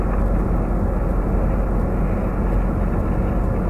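Steady low hum and hiss of a car idling while parked, heard inside its cabin.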